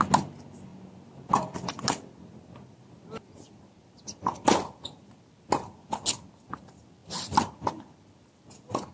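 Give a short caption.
Tennis balls struck by rackets and bouncing on a hard court during a serve and rally: a string of sharp pops and knocks at irregular intervals.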